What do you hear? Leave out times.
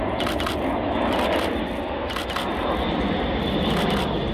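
Airbus A400M's four TP400 turboprop engines on landing approach.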